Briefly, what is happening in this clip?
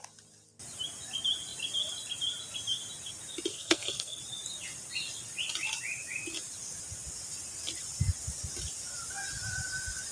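Birds chirping over a steady high insect drone.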